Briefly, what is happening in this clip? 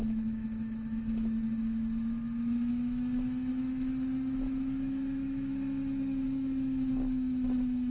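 Yamaha R6 sport bike's inline-four engine running at steady road revs, with wind noise.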